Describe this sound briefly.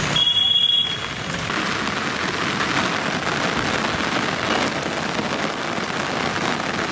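Heavy rain falling steadily on waterlogged streets, a continuous hiss.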